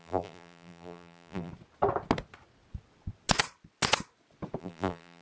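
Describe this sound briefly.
Pneumatic brad nailer firing brads into pine slats of a lamp frame.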